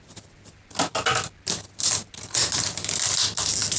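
Light clicks of playing cards being handled, then a foil booster-pack wrapper crinkling in the hands from about two and a half seconds in.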